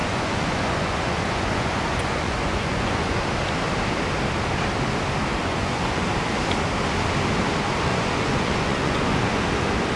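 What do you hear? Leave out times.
Steady wash of ocean surf as king-tide waves run foaming up over rocks and sand, a constant rushing noise with no single crashes standing out.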